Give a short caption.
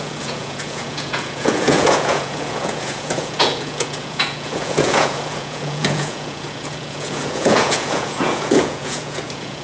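Bare feet slapping and pivoting on training mats, martial arts uniforms snapping, and kicks thudding against a blocking arm as a roundhouse kick and spinning back kick counter are repeated: a series of irregular sharp slaps and thuds.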